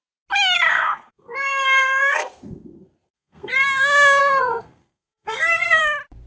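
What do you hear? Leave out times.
Domestic cat meowing.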